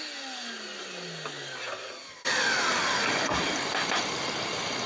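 Small vacuum motor of a We R Memory Keepers Mold Press spinning down, its pitch falling steadily for about two seconds. A few sharp clicks and knocks follow as the freshly formed plastic mold is handled.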